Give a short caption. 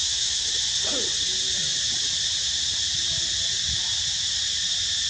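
Steady insect chorus: a continuous high-pitched buzzing drone that does not let up.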